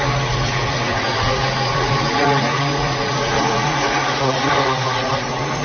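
Walkera X800 quadcopter's electric motors and large propellers hovering close overhead: a steady, loud buzzing hum whose pitch wavers slightly as the craft holds position.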